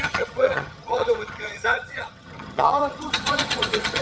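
A man talking, in short phrases with brief pauses; no other sound stands out.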